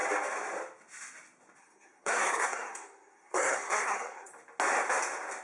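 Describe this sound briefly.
Sony CDP-CE305 CD player's metal casing being smashed on concrete.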